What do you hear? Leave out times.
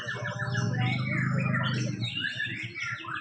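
Several white-rumped shamas (murai batu) singing at once, their rapid, varied chirps and whistles overlapping without a break, over a low steady hum.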